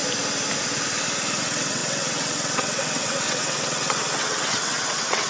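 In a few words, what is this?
vehicle engine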